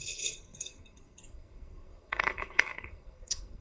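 Metal T-pins clicking and scraping as they are pulled out of and pushed back into a foam blocking mat: a cluster of light clicks and scrapes about two and a half seconds in, then a single sharp click.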